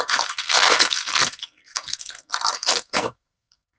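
Clear plastic cellophane sleeve pulled open by hand, crinkling and tearing: a continuous rustle for about a second and a half, then several shorter crinkles.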